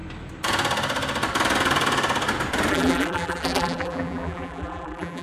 Moscow, Granatnyy side-street - Building